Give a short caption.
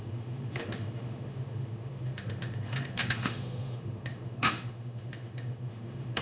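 Aluminium pressure cooker heating on a gas burner.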